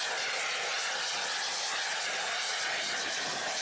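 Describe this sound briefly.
A blue streamlined A4-class steam locomotive working past with its train of coaches, the exhaust and running noise mixed into a steady rush of wind.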